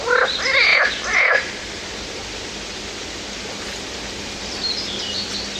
beautiful lake not so far from town. birds, frogs, wind...